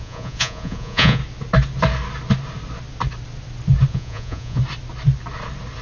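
Irregular taps and knocks of floor tiles and tools being handled and set down on a plywood subfloor during a tile install, the loudest about a second in.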